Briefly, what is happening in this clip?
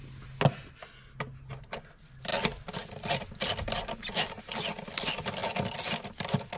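Socket ratchet driving a 10 mm screw into the plastic air filter housing.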